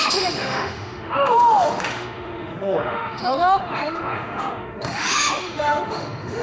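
Game sounds in a gym: a basketball bouncing on the hardwood floor, sneakers giving short, sharp squeaks as players cut and stop, and voices echoing around the hall. The noise grows denser and louder near the end.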